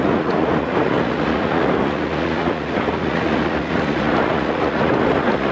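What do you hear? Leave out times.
Racing kart engine running at speed, mostly buried under heavy wind buffeting on the onboard camera's microphone, as a steady dense rush of noise.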